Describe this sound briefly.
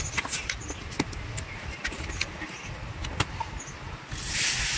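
Scattered clicks and taps.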